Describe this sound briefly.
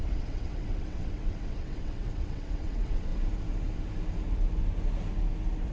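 Truck engine running steadily on the road.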